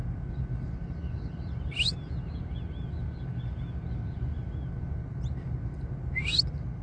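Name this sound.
finch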